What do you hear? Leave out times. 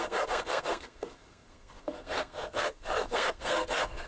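Hand saw cutting through a wooden board in quick, rhythmic back-and-forth strokes, in several runs with short pauses.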